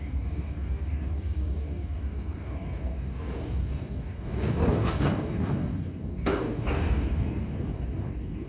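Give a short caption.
Freight boxcars rolling past on the rails: a steady low wheel rumble with faint wheel squeal.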